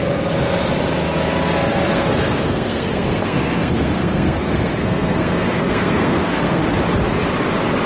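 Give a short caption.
Road traffic.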